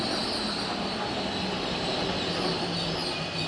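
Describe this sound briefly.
Tobu 350 series limited express electric train passing through a station without stopping.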